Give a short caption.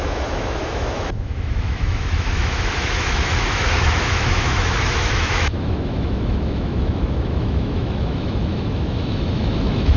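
Sound-design noise soundscape: a heavy low rumble under a steady hiss.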